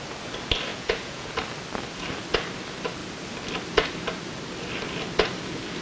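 Rotary-dial desk telephone being dialled: the dial is wound round and let run back, digit after digit, giving sharp clicks at uneven spacing with a louder click every one to one and a half seconds.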